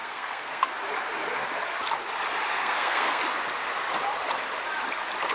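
Water washing along a moving boat's hull: a steady rushing wash that swells a little about halfway through, with a couple of faint knocks.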